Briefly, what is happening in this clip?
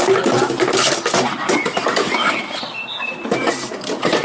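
Plastic bottle clattering and skittering across stone paving slabs as a springer spaniel puppy chases and knocks it about: rapid, irregular clicks and scrapes.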